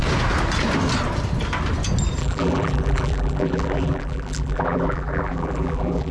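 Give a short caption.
AGM-65 Maverick missile warhead detonating close by.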